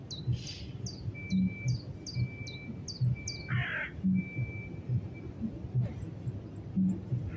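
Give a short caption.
Birds calling in trees.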